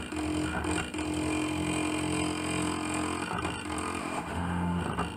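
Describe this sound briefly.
Stepper motors salvaged from DVD drives humming as they step a homemade pen plotter across a bitmap, with a tone that comes and goes and a scatter of small ticks as the pen is lowered and raised.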